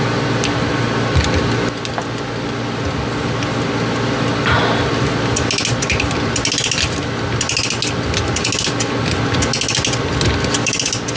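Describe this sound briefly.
Click (pawl) of an antique Seikosha wall-clock movement ratcheting over the mainspring's ratchet wheel as the spring is wound up with a let-down key.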